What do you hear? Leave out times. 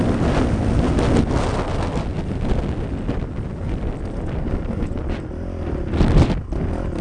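Dirt bike riding a rutted motocross track, its engine running under heavy wind buffeting on the microphone, with frequent knocks from bumps.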